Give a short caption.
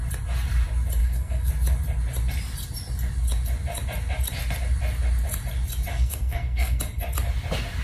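Grooming scissors snipping through a small dog's coat in repeated short cuts, over a steady low hum.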